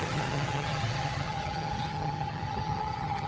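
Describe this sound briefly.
Twin-engine turboprop airliner flying low overhead on approach, its engine noise fading away as it passes, with a steady whine held throughout.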